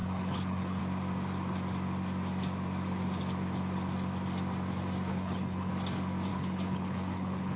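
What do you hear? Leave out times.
Mazda RX-7's naturally aspirated 13B twin-rotor rotary engine at a steady cruise through headers and straight pipes, heard from inside the cabin: an even, unchanging low drone. A few light clicks are scattered through it.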